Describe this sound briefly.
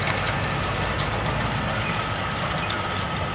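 New Holland T7-series tractor's diesel engine running steadily under load as it pulls a forage wagon across a field.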